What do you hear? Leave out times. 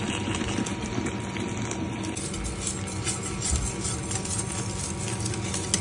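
Pot of rice and water boiling under its lid: a steady bubbling patter of many small ticks, with a faint steady hum beneath.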